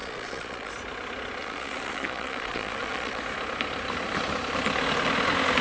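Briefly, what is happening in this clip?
Peugeot hatchback driving over the level crossing and past at low speed.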